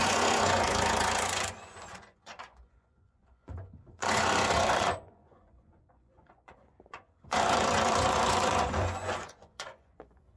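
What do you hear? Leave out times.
Cordless impact wrench hammering in three bursts.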